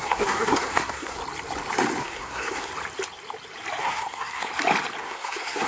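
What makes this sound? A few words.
water splashing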